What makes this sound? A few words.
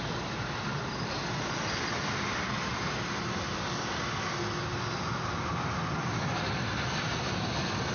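tram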